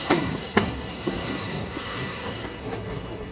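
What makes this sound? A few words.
train wheels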